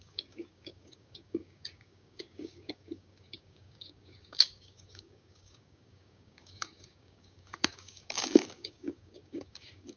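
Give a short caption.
A person chewing and crunching pieces of white clay shale stone: scattered soft crunches and mouth clicks.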